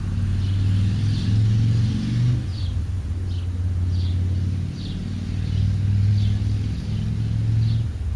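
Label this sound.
insect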